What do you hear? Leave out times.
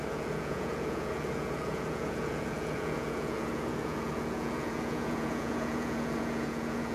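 Engine running steadily, driving the grain auger that unloads wheat through the bottom of the truck trailer, with a constant hum.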